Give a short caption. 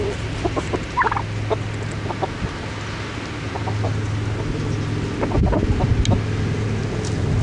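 A small flock of chickens, silkies among them, clucking softly as they forage, with scattered short clicks. A steady low hum runs underneath.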